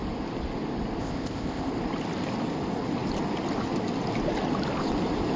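A shallow, clear river running over a stony bed: a steady rush of flowing water that grows slightly louder.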